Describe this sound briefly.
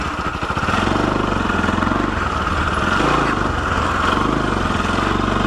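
Motorcycle engine running steadily at low revs while the bike is ridden slowly over a dirt track.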